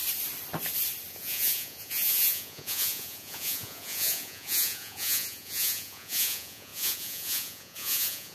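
Broom sweeping loose rice straw and dust across a threshing yard, one swish after another at about one and a half strokes a second.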